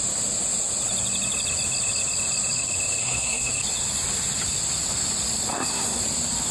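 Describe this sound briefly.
Insects chirping in a steady outdoor chorus of high continuous trills.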